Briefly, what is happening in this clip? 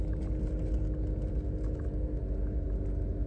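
Car engine and road rumble heard from inside the cabin.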